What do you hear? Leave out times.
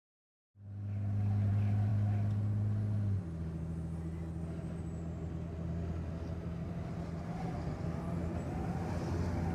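Ram 5500 diesel truck heard from inside the cab while cruising on the highway: a steady engine drone mixed with road noise.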